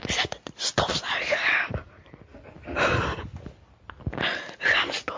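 Hushed whispering and breathy voices in several bursts, with sharp knocks and rustles from a phone camera being handled and swung about.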